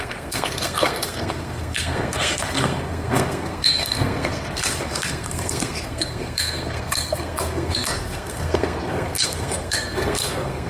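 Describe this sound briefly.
A person chewing crunchy cold-dressed tilapia fish skin up close, with many crisp, irregular crunches and mouth clicks.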